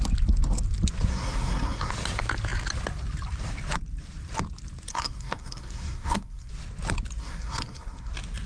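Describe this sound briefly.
Shallow seawater sloshing and trickling in a rock pool as a hand grips and shifts stones.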